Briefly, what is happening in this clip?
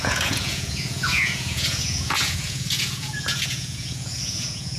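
Steady high chirring of insects in the background, with a few sharp clicks and knocks from the circuit board being handled.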